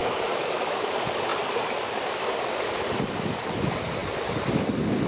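Steady outdoor rushing noise, with stronger low, uneven rumbles about midway through.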